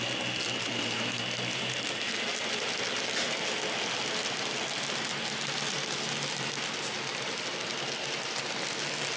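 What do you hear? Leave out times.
N-scale Kato diesel locomotives running on track.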